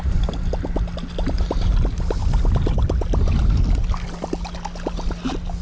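Water lapping and sloshing against the side of a fishing boat, with a quick run of light ticks from baitcasting reels being cranked during a boatside figure-eight. The wash swells in the middle, and the ticking fades out in the last couple of seconds.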